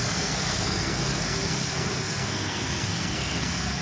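Steady hiss of falling rain, with a low rumble underneath.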